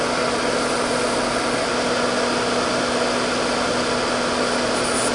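Soldering fume extractor fan running: a steady hiss with a constant hum.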